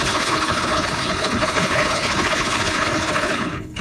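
Small 12-volt electric winch running, its motor whining steadily as it reels in wire rope to pull a loaded hog pen up into a trailer. It stops briefly near the end, then starts again.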